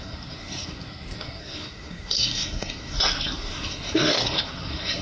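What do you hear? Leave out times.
Handling noise: dry grass and a mesh keep net rustling and crackling, with a few short sharp crunches.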